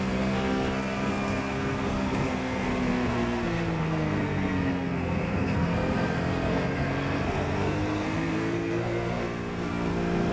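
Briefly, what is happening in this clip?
Porsche 997 GT3 Cup's flat-six engine heard from inside the cockpit at race pace.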